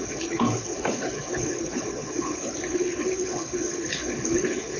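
A pot of red-bean stew bubbling at a simmer as a wooden spoon stirs through it, with a single sharp knock about half a second in.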